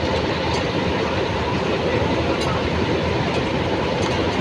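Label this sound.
tractor engine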